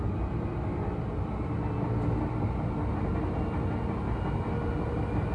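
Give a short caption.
Meitetsu electric train running on the line, heard from the driver's cab: a motor whine rises slowly in pitch over the steady rumble of wheels on rail.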